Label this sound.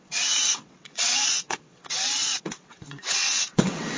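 cordless drill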